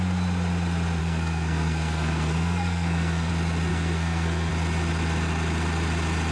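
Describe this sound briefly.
Heavy earthmoving machine's diesel engine running steadily.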